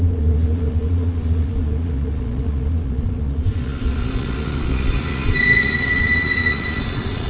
Sound effects > Other
Bowing metal stairs with cello bow 4
Bowing the metal part of the staircase in our apartment building. It's very resonant and creepy.
atmospheric, bow, eerie, effect, fx, horror, metal, scary